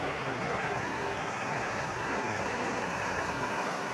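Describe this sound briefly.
A small rocky mountain stream rushing and splashing over stones close by.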